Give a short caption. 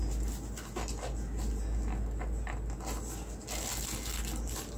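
Light handling noise from unwrapping a small round white plastic case: plastic crinkling and tearing as its wrapping is peeled off, with a few sharp clicks.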